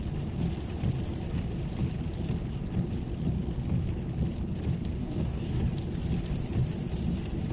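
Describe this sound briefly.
Heavy rain pattering on a car's roof and windscreen, heard inside the cabin, over a steady low rumble of tyres on a wet motorway.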